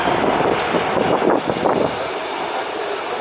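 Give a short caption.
Jet airliner engines running on the airfield.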